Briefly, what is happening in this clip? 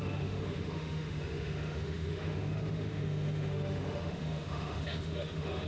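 Ford Falcon GT's 5.4-litre DOHC V8 idling steadily with a deep, even note, with faint voices in the background.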